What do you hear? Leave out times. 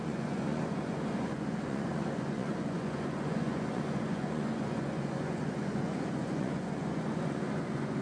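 Cessna 172SP's four-cylinder Lycoming engine and propeller droning steadily in flight, heard inside the cabin, with a constant hiss over the low hum.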